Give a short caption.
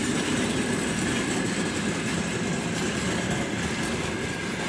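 Container freight train behind a VL10 electric locomotive rolling past, a steady rumble of wheels with clickety-clack over rail joints.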